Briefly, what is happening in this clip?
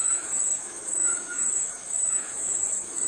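Sliced onions being stirred and sautéed in oil in a pan with a spoon.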